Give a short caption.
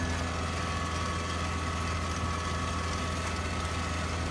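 Engine of a vehicle towing a turf seeder, running steadily at constant speed with a strong low hum.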